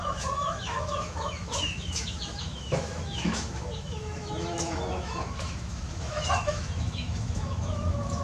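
Chickens clucking and chirping throughout, with many short high calls and a longer drawn-out call near the end. A few light clicks are heard among them.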